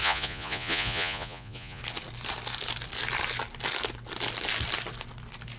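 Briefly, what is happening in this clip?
Foil wrappers of 2019 Donruss Optic football card packs being torn open and crumpled by hand, in irregular bursts of crackling.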